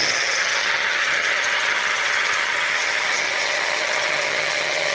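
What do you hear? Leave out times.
Biscuit (plate) joiner running and plunging to cut slots for number 20 biscuits in oak: a steady motor whine with a hiss from the spinning blade.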